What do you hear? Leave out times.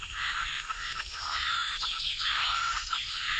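A chorus of frogs calling at a pond, many rapid overlapping trills and croaks, with birds chirping among them.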